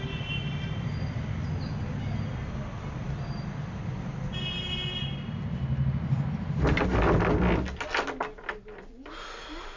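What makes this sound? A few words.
door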